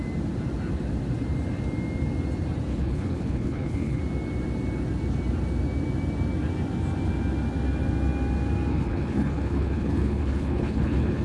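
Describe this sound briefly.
Airbus A319 cabin noise heard from a window seat over the wing: a steady low rumble of engines and airflow.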